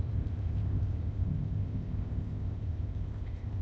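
A steady low background rumble with a faint hum in the middle, and no distinct sound event.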